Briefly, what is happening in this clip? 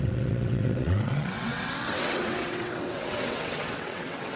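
Ford Mustang SVT Cobra's V8 running loud and low at the starting line.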